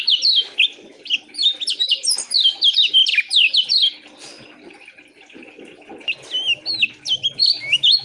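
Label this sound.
songbird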